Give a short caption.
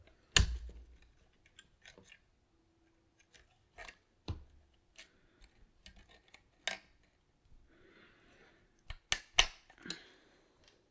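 Scattered metal clicks, taps and faint scraping as a screwdriver works a shift-rod tension spring into a GM steering column's shift-lever opening.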